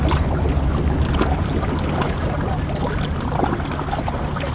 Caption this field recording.
lapping waves of the ijsselmeer, the city, the country & me: june 20, 2011